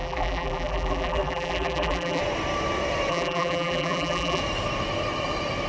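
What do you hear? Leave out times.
Diesel-hauled container freight train passing close by.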